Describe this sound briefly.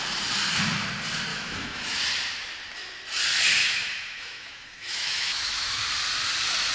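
A home-built 1/12 scale electric radio-controlled car driving on a smooth floor: its motor and gears whir with tyre noise, rising and falling several times as it speeds up, passes and slows.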